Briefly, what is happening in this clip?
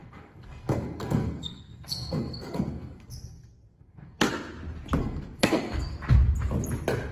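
Pickleball rally on a hardwood gym floor.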